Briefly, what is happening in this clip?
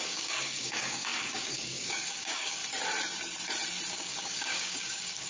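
Shallots frying in oil in a metal pan, sizzling steadily, while a metal spatula stirs them, clacking and scraping against the pan many times.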